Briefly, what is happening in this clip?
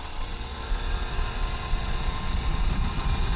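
Piaggio Medley 125 scooter's single-cylinder engine accelerating hard from a standstill to 50 km/h.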